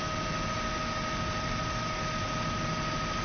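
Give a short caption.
Helicopter engine and rotor noise heard from inside the cabin in flight.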